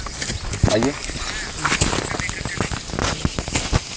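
Footsteps on loose, freshly dug soil: a quick run of short scuffs and thuds in the last second or so, after a brief spoken word about a second in.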